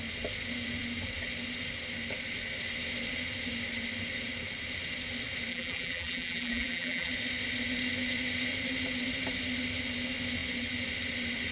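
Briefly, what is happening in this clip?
Steady rush of airflow over a hang glider in flight, with a low droning hum and a higher hissing whistle that waver slightly in pitch.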